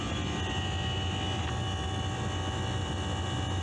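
Refrigeration condensing unit running: a steady hum from its compressors and condenser fans, with a few faint steady tones over it.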